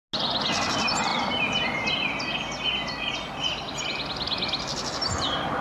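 European goldfinch singing: a fast, continuous twitter of high notes that stops shortly before the end, over steady background noise.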